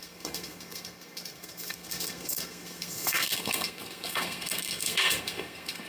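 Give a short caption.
Clear plastic laminating film crinkling and crackling as its backing liner is peeled back and the film is smoothed by hand onto an acrylic sheet.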